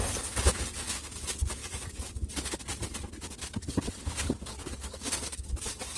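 Bed sheet rustling and crackling as it is spread over a single mattress and its corners are tucked in, with many short sharp crinkles.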